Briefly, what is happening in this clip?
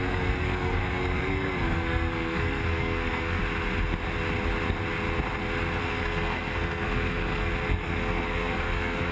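Suzuki motorcycle's engine pulling at speed, heard from on the bike with wind rushing over the microphone.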